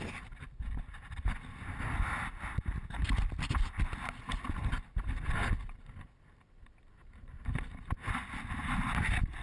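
A GoPro being handled and carried by hand: rubbing and fumbling noise against the camera housing, with scattered sharp knocks. It comes in two bursts, with a quieter stretch about five and a half seconds in.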